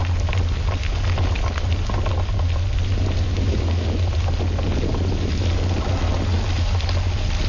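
Steady wind rumble on the microphone of a handlebar-mounted camera on a bicycle riding a wet gravel trail in the rain, with a continuous crackle of raindrops and tyres on wet gravel over it.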